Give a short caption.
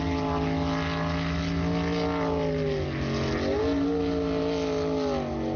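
Sprint boat's engine running hard through a winding water course. Its pitch dips and climbs again several times as the boat works through the turns.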